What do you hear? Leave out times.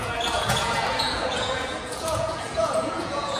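Indoor volleyball rally: the ball is struck and hits the floor in sharp smacks, among the calling and shouting voices of players and onlookers, echoing in a large gymnasium.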